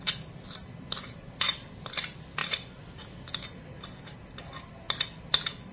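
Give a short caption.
Steel spoon clinking against a china plate as ingredients are scraped and tapped off it: about fifteen sharp, irregular clinks.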